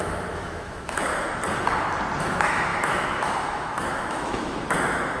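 Table tennis ball being struck back and forth in a rally: sharp celluloid-plastic ticks off rackets and table, roughly two a second.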